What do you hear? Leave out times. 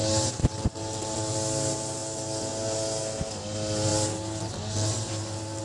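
Ogawa 26cc two-stroke multi-tool brush cutter running at cutting speed, its pitch steady with slight dips now and then, while the spinning 2.2 mm round nylon trimmer line hisses through grass and sandy ground.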